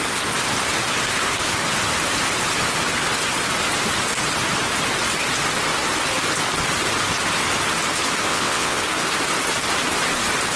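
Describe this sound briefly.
Steady rain falling.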